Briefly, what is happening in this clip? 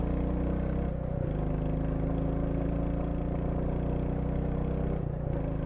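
Royal Enfield Classic 350 single-cylinder engine and exhaust running under a rider, its note climbing in pitch in several separate pulls, each one breaking off before the next begins.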